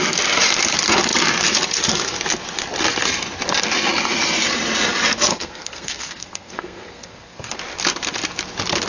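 Thin plastic laminating film being handled and trimmed with scissors: an irregular rustle with many small clicks and snips, dropping quieter for a moment near the end.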